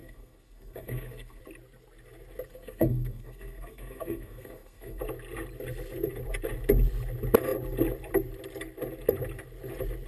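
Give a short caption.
Choppy river water slapping and splashing against the hull of an inflatable boat, with wind buffeting the microphone.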